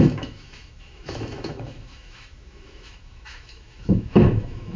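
Wooden molding flask handled on a bench, wood knocking on wood: one knock at the start, a softer scrape-like sound about a second later, and two sharp knocks about four seconds in.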